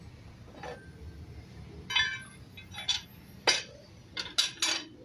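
Metal parts clinking and tapping against one another, about seven sharp strikes, a couple of them ringing briefly.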